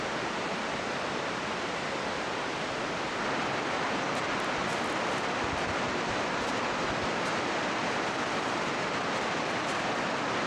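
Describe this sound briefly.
Steady rushing of running water, an even noise across most pitches.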